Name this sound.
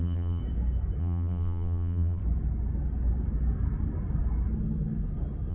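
train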